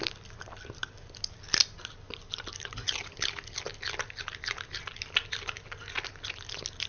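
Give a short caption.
A West Highland terrier chewing close to the microphone: irregular crunches and wet mouth clicks and smacks.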